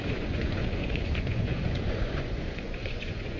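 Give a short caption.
Wind rushing over the microphone and skis scraping and carving over icy, hard-packed snow during a fast downhill run.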